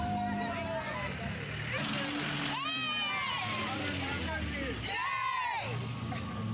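Women shouting and cheering in several long, high calls from the back of an open jeep, over a vehicle engine running.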